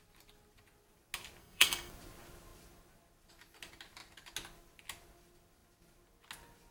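Keys pressed on the keyboard of an old ICL desktop PC: a few scattered keystrokes, a sharper press about one and a half seconds in, and a quick run of presses near the end.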